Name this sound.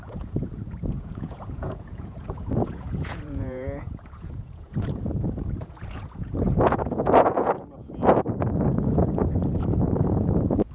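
wind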